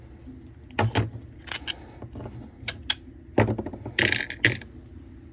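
A series of sharp metallic clinks and knocks, hand tools and small parts being handled and set down on a workbench, with a short rattle near the end.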